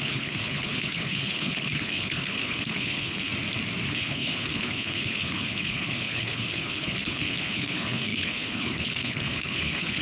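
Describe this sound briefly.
Freezing rain pattering steadily: an even hiss with many small, sharp, irregular ticks of drops striking.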